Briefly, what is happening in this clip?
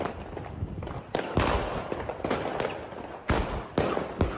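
Funke Gigant 'Edelweiß' 38 mm firework battery.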